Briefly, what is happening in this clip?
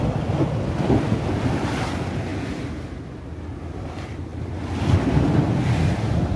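Sea waves breaking and washing against a concrete seawall.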